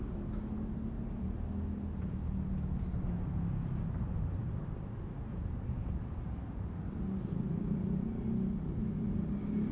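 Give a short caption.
Road traffic: vehicle engines running and passing.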